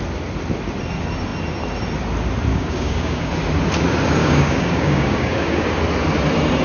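An articulated city bus drives slowly past close by, its engine and tyres swelling from about two and a half seconds in and staying loud, over steady street traffic noise.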